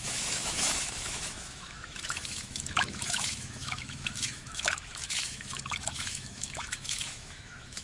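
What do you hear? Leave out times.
Water poured and splashed onto soil, trickling and dripping into a muddy puddle in irregular splashes.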